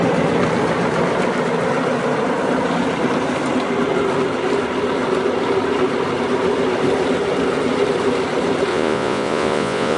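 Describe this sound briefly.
Homemade electric feed chopper grinding apples into pulp: a steady motor hum under a rough grinding rattle.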